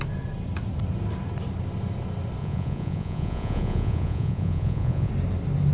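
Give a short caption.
Diesel passenger railcar heard from inside while moving.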